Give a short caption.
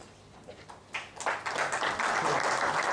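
Audience applause in a large hall.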